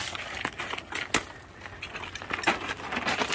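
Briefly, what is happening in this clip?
Plastic tarp rustling and crinkling as it is handled and pulled over an awning pole.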